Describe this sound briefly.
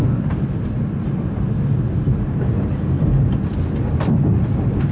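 Low, steady running rumble of an N700-series Tokaido Shinkansen heard from inside the passenger cabin as it rolls into a terminal station, swelling at times, with a few brief clicks.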